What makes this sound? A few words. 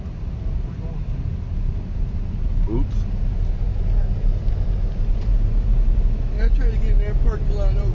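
car interior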